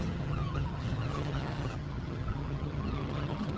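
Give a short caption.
Sea washing on a rocky shore with wind on the microphone.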